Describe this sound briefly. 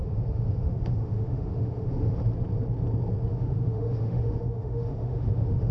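Steady rumble of wind on the microphone and bicycle tyres on asphalt while riding.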